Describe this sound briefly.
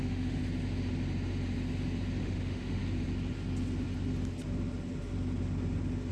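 Fire engine's engine running steadily, a constant low drone.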